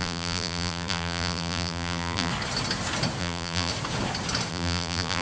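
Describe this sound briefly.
Narrow-gauge GWR 2-6-2 side tank steam locomotive coming slowly into a station with its coaches, a steady clicking and clanking of running gear and wheels on the track, with a faint high squeal on and off.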